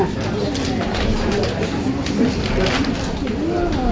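Low, indistinct murmur of people talking quietly among themselves in a hall, with a few small knocks and rustles.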